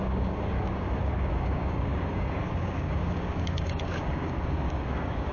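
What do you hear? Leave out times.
Wind rushing over the microphone and tyre noise from a bicycle riding along a paved road.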